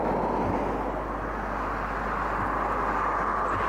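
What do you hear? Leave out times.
Distant jet engine noise from KC-135 Stratotankers on the runway.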